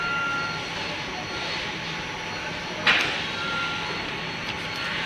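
Plastic back cover of a tablet being pressed and clipped onto its frame by hand, with a few small clicks and one sharp snap about two and a half seconds in, over a steady hiss of factory background noise.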